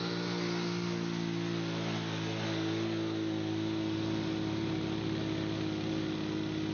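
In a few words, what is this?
vehicle engine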